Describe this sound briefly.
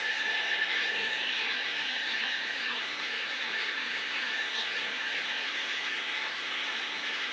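A model train's electric motor and gearing whirr steadily.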